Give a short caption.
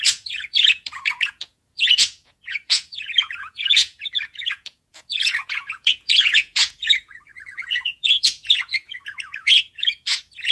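Budgerigar warbling and chattering: a continuous, fast stream of short chirps, squeaks and clicks that goes on without a break.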